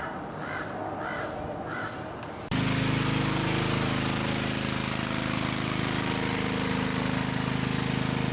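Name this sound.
pressure washer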